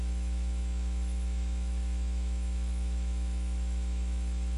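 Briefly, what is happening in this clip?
Steady electrical hum with a constant background hiss, unchanging throughout: the idle line noise of a live radio broadcast feed with no programme audio on it.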